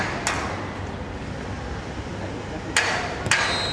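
Sharp knocks, two close together in the first half second and two more about three seconds in, each about half a second apart, over steady low background noise.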